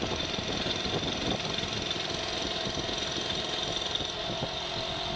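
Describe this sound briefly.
A motor vehicle engine running steadily at low road speed, its pitch drifting slightly up and down with the throttle, over wind and road noise.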